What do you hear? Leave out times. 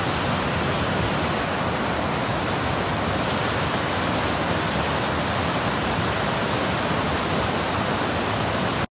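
Large waterfall pouring down a tall stepped rock face, a steady, even rush of falling water that does not change.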